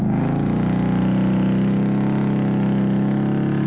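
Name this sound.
engine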